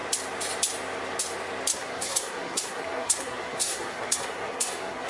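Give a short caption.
Diesel-electric locomotive idling at a standstill, its engine giving a steady hum.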